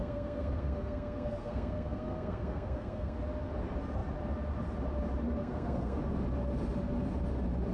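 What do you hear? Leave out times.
Berlin U-Bahn small-profile G I/1E train running, heard from inside the car.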